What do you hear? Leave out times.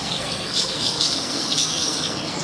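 Forest ambience of birds chirping, with short rising whistled calls, over a steady background hiss.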